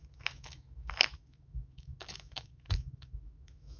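Handling noise: a scattered run of light clicks and rustles as wooden toy trains and the phone are moved about on a couch, the loudest click about a second in.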